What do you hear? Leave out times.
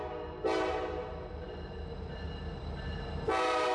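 Norfolk Southern freight locomotive's multi-chime air horn sounding for a grade crossing.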